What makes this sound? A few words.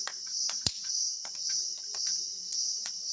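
insects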